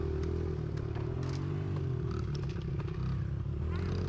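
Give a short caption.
Honda mini dirt bike's small four-stroke single-cylinder engine under way on a dirt track, its pitch rising and falling over and over as the throttle is worked on and off.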